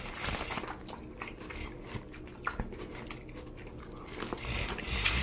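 Close-miked bites into corn on the cob: kernels crunching and popping in many small sharp clicks, with chewing, the loudest crunching about five seconds in.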